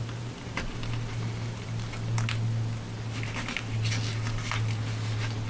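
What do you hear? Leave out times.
A sheet of paper being folded and creased by hand: soft rustling with scattered light clicks and taps as fingers press the folds flat, over a steady low hum.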